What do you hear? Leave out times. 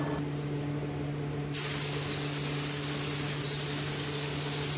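Steady machine hum with several steady tones.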